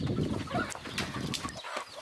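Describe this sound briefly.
Chickens clucking and squawking in short, repeated calls, with scuffling footsteps of people running on dry dirt.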